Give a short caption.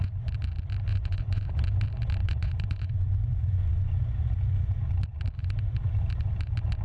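Polaris Sportsman 570 ATV's single-cylinder four-stroke engine running at a steady, even pitch while riding a dirt and gravel forest road. Frequent short clicks and rattles come from the tyres and the machine jolting over stones.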